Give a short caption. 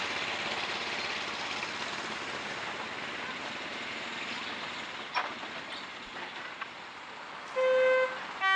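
Petrol-engined miniature railway locomotive hauling passenger coaches past.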